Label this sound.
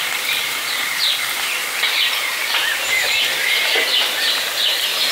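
bird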